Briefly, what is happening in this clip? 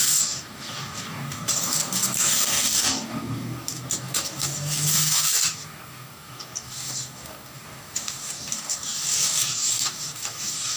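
Satin ribbon rustling and swishing as it is wound around a wicker basket handle, with light handling noise from the basket. It comes in faint, irregular rustles.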